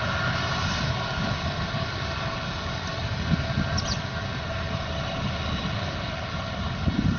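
Claas Lexion 760 combine harvester running at work while threshing rapeseed: a steady engine and machinery drone with a whine of many tones. An uneven low rumble underneath grows stronger near the end.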